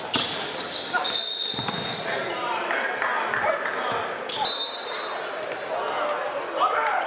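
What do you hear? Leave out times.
A basketball dribbled on a hardwood gym floor, with players' and spectators' voices echoing around a large gym.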